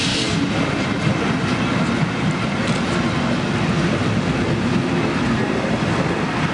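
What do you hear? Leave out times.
Steam-hauled passenger train pulling out, its coaches rolling past with wheels clattering over the rails.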